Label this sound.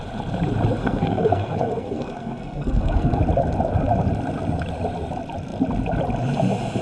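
underwater water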